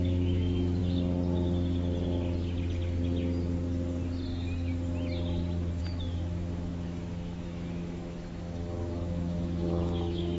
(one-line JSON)
{"title": "hoscheid, plane crossing valley - hoscheid, valley sound", "date": "2011-06-05 20:20:00", "description": "Walking uphill the forest path. Listening to the sound of the valley as a plane crosses the sky. Recorded in early spring in the early evening.\nHoscheid, Talklang\nDen Waldweg hinauf gehend. Auf das Geräusch des Tales lauschend, als ein Flugzeug am Himmel fliegt. Aufgenommen im frühen Frühling am frühen Abend.\nHoscheid, bruit de la vallée\nEn montant le chemin de forêt vers la colline. Écoutons le bruit de la vallée tandis qu’un avion traverse le ciel. Enregistré au début du printemps en début de soirée.\nProjekt - Klangraum Our - topographic field recordings, sound objects and social ambiences", "latitude": "49.95", "longitude": "6.06", "altitude": "323", "timezone": "Europe/Luxembourg"}